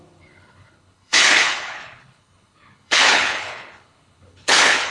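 Three gunshots, each a sharp bang that rings out and fades, spaced about a second and a half apart.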